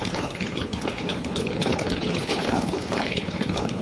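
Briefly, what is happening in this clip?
Wooden slat mill turning under a walking dog: its wooden slats clatter in a steady run of rapid clicks over a rumble.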